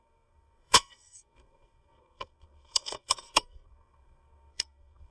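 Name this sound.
air rifle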